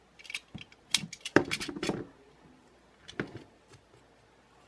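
Plastic battery-pack cap and taped cell pack being handled: scattered clicks, taps and rustles, the loudest cluster about one and a half to two seconds in and another shorter one a little later.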